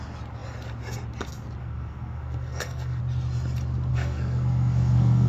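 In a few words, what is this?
vehicle engine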